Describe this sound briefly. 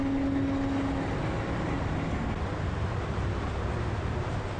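Steady, loud rumble and rush of a car ferry under way, heavy in the low end.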